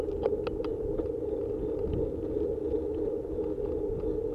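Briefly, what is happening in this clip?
Riding noise picked up by a camera mounted on a mountain bike's handlebars: a steady rolling hum of tyres and road, broken by several sharp rattles and knocks as the bike goes over bumps, with street traffic alongside.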